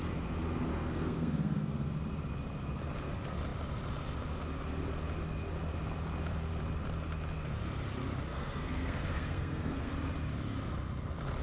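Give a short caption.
Honda Zoomer-X scooter's engine running while riding in traffic, its pitch drifting up and down as it speeds up and slows, over a steady rumble of road and traffic noise.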